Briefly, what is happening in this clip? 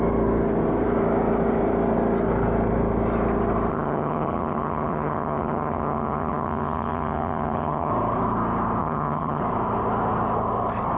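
Drain jetter's engine running steadily, driving the high-pressure pump while a root-blocked drain line is jetted out.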